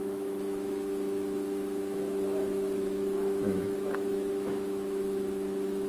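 Steady electrical hum made of several fixed low tones, with a faint short murmur about three and a half seconds in.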